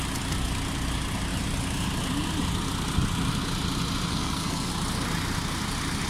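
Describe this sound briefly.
Heavy truck diesel engines idling steadily, an even low drone with no revving.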